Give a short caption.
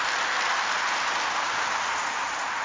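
Highway traffic.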